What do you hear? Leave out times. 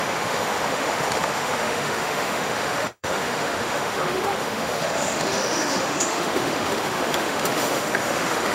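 Shallow river water rushing steadily over a gravel riffle, with a few faint high bird chirps.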